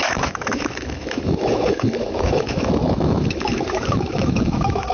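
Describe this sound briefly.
Water sloshing and gurgling, loud and crackly.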